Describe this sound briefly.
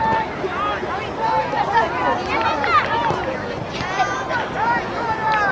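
Overlapping, indistinct high voices of players and spectators calling out across an outdoor soccer field.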